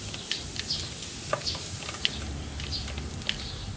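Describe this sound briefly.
Eurasian tree sparrows pecking seed off a black plastic tray.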